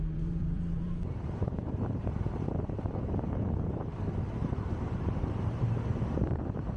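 A car on the move: a steady low engine hum, then heavier road and wind rush from about a second in, which falls away again near the end.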